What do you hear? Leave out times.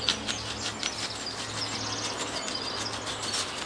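A hazel digging stick scratching and prying into spruce needle litter and forest soil, a scatter of faint scrapes and crunches, while small birds chirp in the background.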